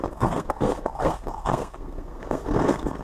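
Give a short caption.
A person biting and chewing hard pieces of moulded flavoured ice, with many sharp, irregular crunches.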